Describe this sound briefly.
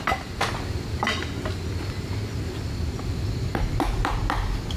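Hatchet chopping and splitting firewood on a chopping block: sharp wooden chops, often several in quick succession, with short pauses between the bursts.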